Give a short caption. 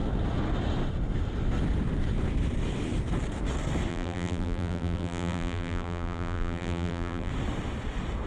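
Wind buffeting the microphone of a camera held out in flight under a tandem paraglider: a loud, rough rumble that swells and eases in gusts.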